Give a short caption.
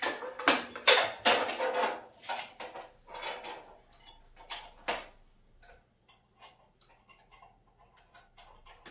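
Metal U-bolts and nuts clinking and knocking against a wooden beam and steel sawhorse as they are fitted and tightened by hand.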